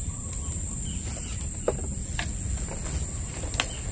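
Insects buzzing steadily at one high pitch, over a low rumble of outdoor background noise, with a few faint clicks.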